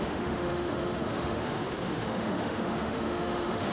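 Steady background hiss with a faint low hum underneath and no distinct events.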